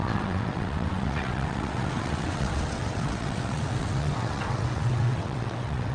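City street traffic: motor vehicle engines running with a steady low hum under a constant wash of road noise.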